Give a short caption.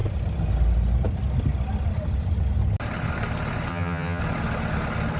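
Agrale-based motorhome's engine running steadily while driving, heard from inside the cab, with tyre and road noise. The road noise gets louder and rougher at a few points.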